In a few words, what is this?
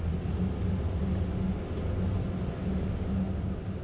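boat engine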